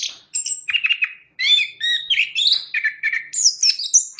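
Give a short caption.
Chestnut-capped thrush (anis kembang) singing a rapid, varied run of high chirps, trills and whistles.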